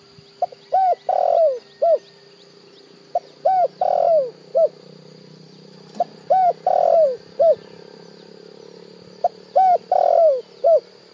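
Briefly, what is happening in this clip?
Spotted dove cooing.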